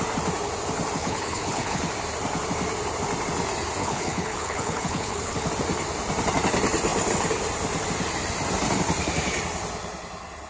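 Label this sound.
train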